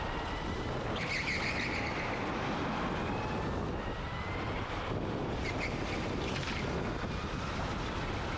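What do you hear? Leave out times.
Electric rental go-kart at speed, heard onboard.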